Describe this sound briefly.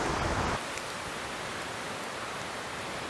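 Wind blowing across the microphone.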